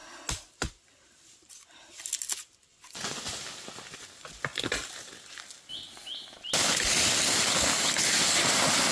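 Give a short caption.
Metal digging bar striking and prying into soil while bamboo shoots are dug out, a run of sharp knocks and dull thuds.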